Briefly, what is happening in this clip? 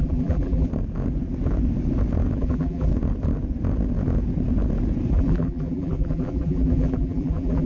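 Steady low wind rumble on the microphone of a GoPro Hero Session mounted on a road bike riding in a bunch, mixed with road and tyre noise and many small knocks and clicks.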